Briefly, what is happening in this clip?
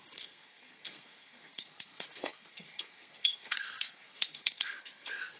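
Steel crown-gear bolts and locking tabs clinking against each other and the metal differential case as they are picked up and fitted.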